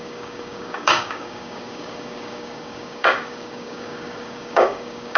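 Four short sharp plastic clicks, spaced unevenly, from the front power button of an APC Back-UPS being pressed; the unit gives no response, since it no longer turns on. A faint steady hum runs underneath.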